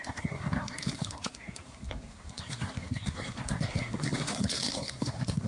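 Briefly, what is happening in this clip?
Horse's hooves cantering on a sand arena, a steady run of dull thuds that grows louder and fades as the horse passes.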